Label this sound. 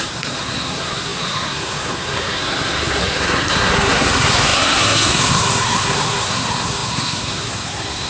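traffic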